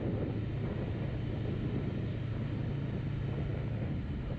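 Bristol Veloce 500 motorcycle engine running at a steady cruise, an even low hum with no change in speed, mixed with road and wind noise on the microphone.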